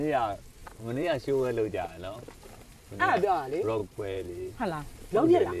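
Conversation in Burmese, with food sizzling on a tabletop grill pan underneath the voices.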